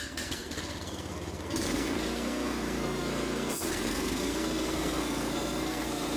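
The gasoline engine of a Graco LineLazer IV 250DC line striper being key-started: the electric starter cranks with an even pulse of about three strokes a second, the engine catches about one and a half seconds in, and then it runs steadily with a brief dip near the middle.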